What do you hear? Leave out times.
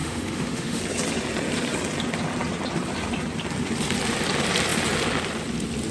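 Batter-coated cauliflower florets deep-frying in hot oil in an iron kadai.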